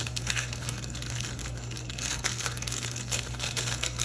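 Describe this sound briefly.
Steady crinkling and light crackling while masala powder is sprinkled by hand over layered biryani rice in a disposable aluminium foil tray.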